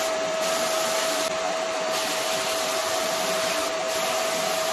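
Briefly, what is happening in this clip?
Sandblast gun in a blasting cabinet, blasting rusty cast-iron scale parts with a steady hiss of air and abrasive, a thin steady whistle running through it. The hiss drops briefly a few times.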